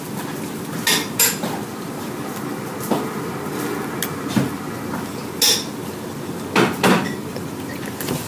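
About six short, sharp clinks and taps as a hard object knocks against a clear plastic cup of water. The loudest comes a little past the middle.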